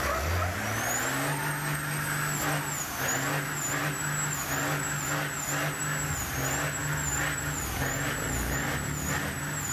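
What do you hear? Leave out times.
Race semi truck's Detroit Diesel engine held at high revs during a burnout, rear tires spinning.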